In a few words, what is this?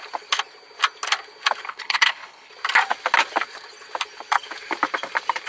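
hand tools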